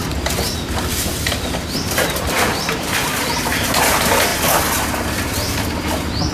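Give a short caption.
Birds chirping and cooing in the background with scattered rustling and scraping.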